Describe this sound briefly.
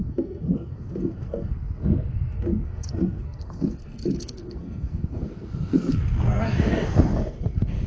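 Wind rumbling on the microphone, with water splashing around a kayak.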